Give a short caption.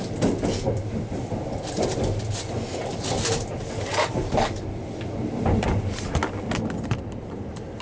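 Inside a 285-series sleeper train, a steady low running rumble with scattered clicks and knocks as the train moves off.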